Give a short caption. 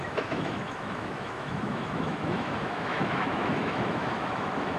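British Rail Class 47 diesel locomotive, its Sulzer twelve-cylinder engine running, hauling a short freight train past at speed.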